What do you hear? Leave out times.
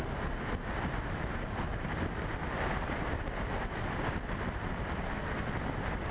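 Steady rush of wind buffeting a motorcycle-mounted camera's microphone at highway speed, with the motorcycle's running and road noise blended underneath.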